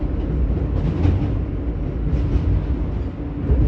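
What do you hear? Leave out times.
New York City subway train running along an elevated track, heard from inside the car.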